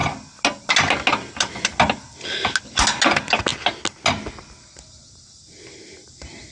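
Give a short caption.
An open-end wrench clinking and knocking against a mower's steering bracket bolt and the steel around it.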